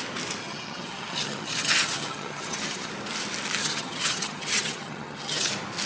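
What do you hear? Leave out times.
A thin stick scraping and spreading wet Jesmonite paste over a plastic sheet, the plastic crinkling.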